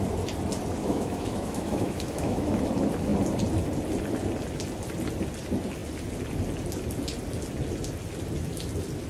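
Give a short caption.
Thunderstorm.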